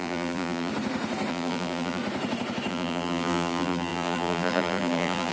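Auto-rickshaw engine running under way, heard from inside the open passenger cabin as a fast, even chugging with rattle.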